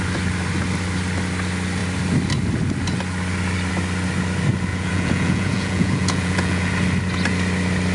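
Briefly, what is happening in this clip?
Heavy diesel engine of road-building machinery running steadily under load.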